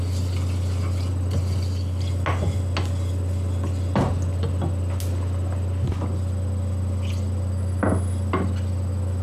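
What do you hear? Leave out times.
Wooden spoon stirring sesame seeds as they toast in a dry skillet, with about nine sharp clicks and taps scattered through, over a steady low hum.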